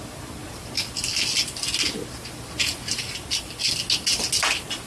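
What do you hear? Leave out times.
Kittens' paws and claws scuffling and clicking on a rug and wooden floor as they play, in faint scattered clusters.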